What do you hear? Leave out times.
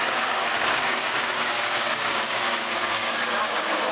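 A pack of MotoGP racing motorcycles with 1000 cc four-stroke engines passing at full throttle. Their engine notes overlap into a loud, continuous high-pitched wail.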